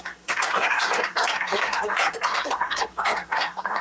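Scattered applause from a small audience: a quick, irregular run of separate claps that starts about half a second in and stops just at the end.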